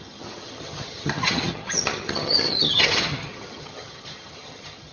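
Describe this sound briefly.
Elevator landing door and cab gate being opened and shut.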